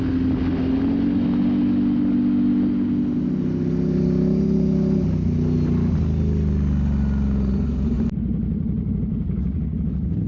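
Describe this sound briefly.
ATV engine running under way, its pitch rising and falling with the throttle.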